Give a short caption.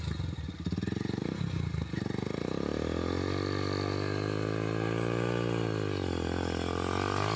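Mini dirt bike's 150 cc single-cylinder four-stroke Honda Bros engine, breathing through a newly fitted sport exhaust tip, loud as it is ridden.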